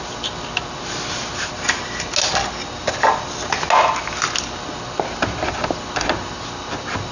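Scattered light clicks and taps of wires and small hand tools being handled, with a few sharper clicks around the middle, the loudest about four seconds in.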